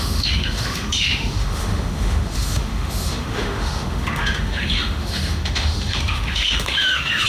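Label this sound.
budgerigar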